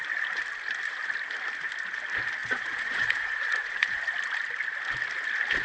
hydrophones drowned in windy sea